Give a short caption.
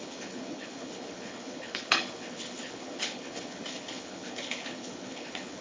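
Light, scattered clicks and taps of kitchen utensils against mixing bowls, a few single knocks over a faint background hiss.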